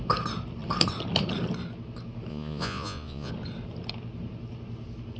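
Toy train cars rolling along a wooden track: several sharp clicks and clacks in the first three seconds, then fewer, over a low steady hum.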